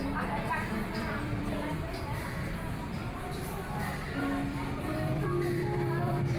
Fuxing St., Hualien City - walking in the Street
Walking through in a variety ofthe mall, Binaural recordings, Zoom H4n+Rode NT4 + Soundman OKM II
Hualian City, Hualien County, Taiwan, 5 November 2013, 14:48